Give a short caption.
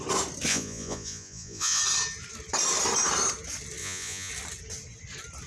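Plastic baby walker rattling and clattering as it rolls over a concrete floor.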